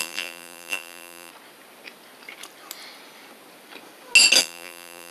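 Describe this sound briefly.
Eating utensil clinking against a dish as food is scooped up: a few sharp separate clinks.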